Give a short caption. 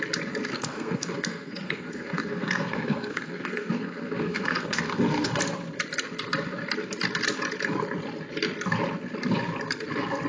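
Water swirling and churning in a motor-driven tornado-vortex toy, a steady rushing wash with frequent sharp clicks and rattles.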